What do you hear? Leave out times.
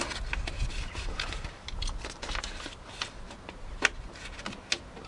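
Thin plastic weather membrane being peeled off a car's inner door panel and cut free around its clips with a knife, making irregular crackles and sharp clicks.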